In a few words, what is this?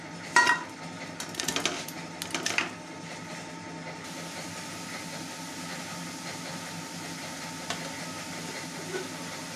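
ladle and pot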